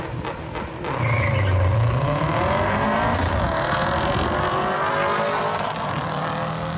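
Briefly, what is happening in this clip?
Two cars accelerating flat out down a drag strip, their engine notes climbing in pitch again and again through the gears.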